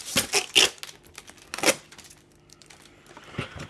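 Cardboard model-kit box being opened: the lid pulled off and the box handled, giving several short rustling scrapes in the first two seconds, then quieter handling with a few softer scrapes near the end.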